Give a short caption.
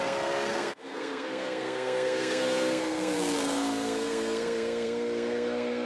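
BMW Z4 GT3 race car's V8 heard from inside the cockpit at full throttle, revs climbing and dropping at each quick upshift.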